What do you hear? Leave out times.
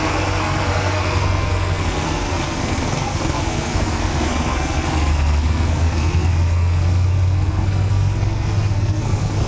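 Road traffic on a rain-soaked street: vehicle and motorbike engines idling and running close by, with a low hum that swells and eases, under a steady hiss of tyres on wet tarmac.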